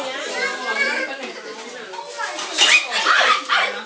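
Several people talking at once, children's voices among the adults'; no one voice stands out.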